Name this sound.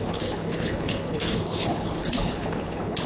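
clicks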